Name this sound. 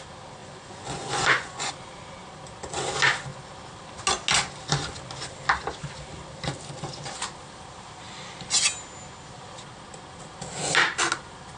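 knife chopping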